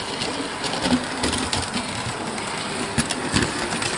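Hornby Maunsell S15 model steam locomotive running along the layout track: a steady small-motor and wheel whirr with scattered clicks and a few sharper knocks from the wheels on the rails.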